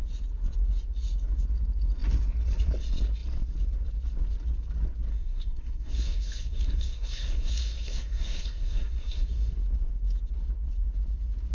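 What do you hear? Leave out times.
A vehicle driving on a rough dirt road.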